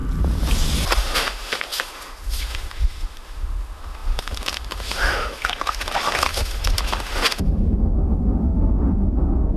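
Water sloshing and splashing in an ice-fishing hole as hands let a brook trout back down through it, from about half a second in until it cuts off suddenly near the end. Wind rumbles on the microphone before and after.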